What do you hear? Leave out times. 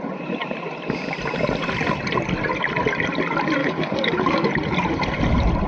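Scuba diver's regulator breathing underwater, heard through a GoPro dive housing: exhaled bubbles gurgling and rushing.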